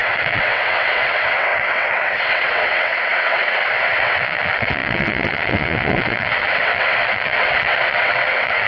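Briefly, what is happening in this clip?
Handheld Midland NOAA weather radio hissing with static on a weak signal that is barely coming through.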